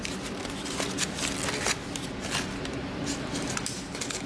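Newspaper wrapping and the plastic of sawdust spawn bags crinkling and rustling in irregular crackles as hands peel the paper off the bags.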